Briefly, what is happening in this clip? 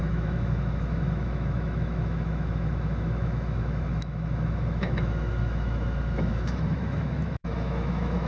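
Diesel engine of a 2004 Hyundai Robex 200W-7 wheeled excavator running steadily, with a few sharp clunks and knocks here and there.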